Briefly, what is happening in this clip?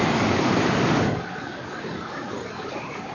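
Shallow river water rushing over rocks in rapids.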